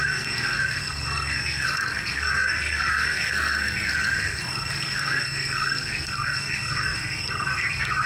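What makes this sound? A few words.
birds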